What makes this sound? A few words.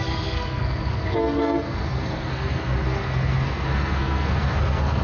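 truck horn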